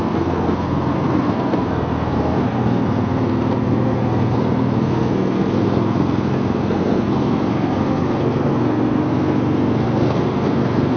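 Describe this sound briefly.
Motor vehicle engine running steadily at cruising speed along a winding road, its note holding fairly level, under continuous wind and road noise.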